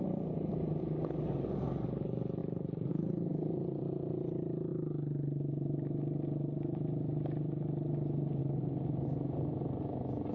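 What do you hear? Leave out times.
Road and wind noise from riding on a road.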